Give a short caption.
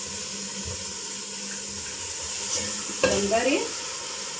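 Onion, vegetables and seafood frying in ghee in a steel pot, a steady sizzling hiss, with a few soft knocks as crab sticks and shrimp are pushed in with a spoon and stirred.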